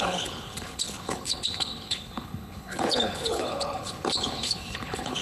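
Tennis ball bouncing on a hard court and being tapped with rackets between points: a string of irregular, sharp knocks, with a short burst of voice about two and a half seconds in.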